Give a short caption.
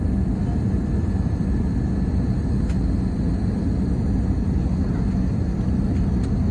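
Steady cabin noise inside an Airbus A320neo on its descent: the drone of its Pratt & Whitney geared turbofan engines and the airflow over the fuselage, with a steady low hum underneath.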